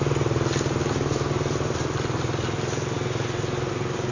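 Motorcycle engine running with a steady, fast throb, slowly getting quieter.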